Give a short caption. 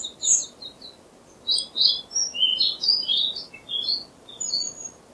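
A small bird singing: two runs of quick, high chirping notes.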